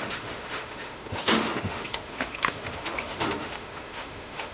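Eating sounds from a mouthful of spicy braised monkfish and bean sprouts: a short, loud slurp about one and a half seconds in, then chewing with scattered light clicks.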